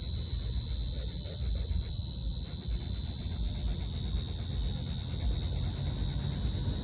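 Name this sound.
cricket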